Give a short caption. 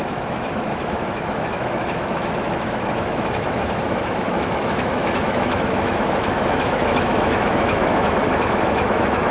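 Class 33 'Crompton' diesel locomotive.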